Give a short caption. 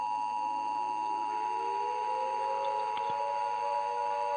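Emergency Alert System attention signal.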